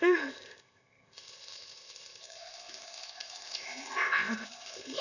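A remote-controlled i-Robot toy beetle running on a tiled floor, its motor giving a faint, steady buzz. Short spoken exclamations break in near the start and again in the second half.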